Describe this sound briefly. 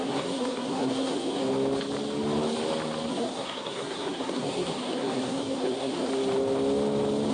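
Personal watercraft (jet ski) engine running under way with a steady rush of water and wind.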